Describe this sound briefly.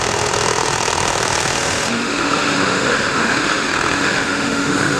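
Small helicopter hovering low, its engine and rotor running steadily.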